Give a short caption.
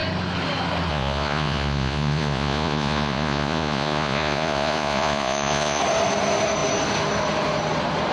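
Road traffic passing close by: vehicle engines and tyres running continuously.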